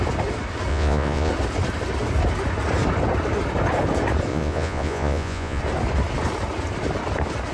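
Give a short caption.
Heritage train's passenger coach running along the track, heard from its open veranda: a steady rumble of wheels and bogies on the rails.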